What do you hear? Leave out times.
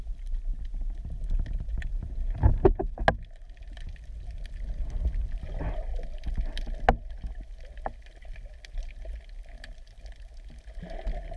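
Underwater sound of a snorkeller moving through the water.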